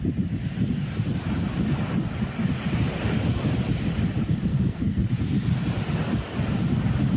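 Gulf surf breaking and washing up a sand beach, with wind buffeting the microphone in a loud, uneven rumble. The hiss of the wash swells about three seconds in.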